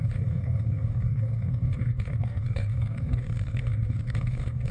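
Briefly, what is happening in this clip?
A vehicle's engine droning steadily at constant speed, heard on board with road and wind noise, loud and unbroken throughout.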